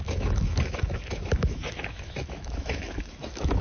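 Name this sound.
footsteps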